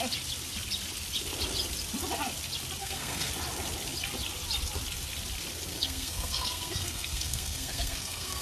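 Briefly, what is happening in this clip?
Goats bleating faintly now and then, with many small scattered clicks and taps.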